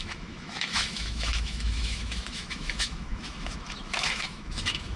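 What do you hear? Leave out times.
Small paper seed packet rustling and crinkling as fingers work it.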